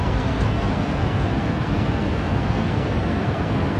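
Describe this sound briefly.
Steady rushing noise of a thunderstorm: wind and rain, even and unbroken, heaviest in the low end.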